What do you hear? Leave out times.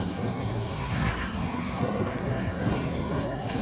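Radio-controlled model aircraft engine buzzing as the plane flies around, its pitch repeatedly rising and falling as it passes.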